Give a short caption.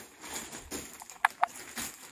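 Rustling and light knocking of jackets and hangers being handled.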